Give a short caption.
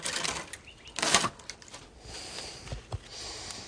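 Rope being pulled and knotted around a wooden pole: a few short rustling, scraping strokes.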